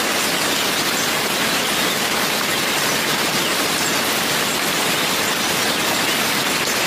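Steady light rain falling: a soft, even hiss with faint, scattered drop ticks.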